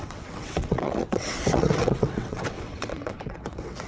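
Cardboard box being handled: scattered light taps, knocks and rubbing as a tight-fitting inner box is worked against its outer sleeve, with a sharper knock a little under two seconds in.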